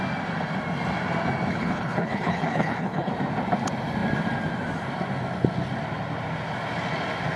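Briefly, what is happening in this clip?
Caterpillar D9 bulldozer working: its diesel engine runs steadily under load, the steel tracks clank now and then, and a high wavering whine comes and goes.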